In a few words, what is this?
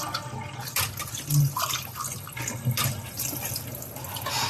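dishwashing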